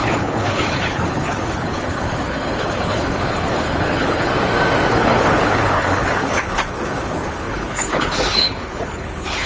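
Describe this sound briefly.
Heavy military trucks towing loaded flatbed trailers drive past close by: steady diesel engine and tyre rumble that swells as each rig goes by.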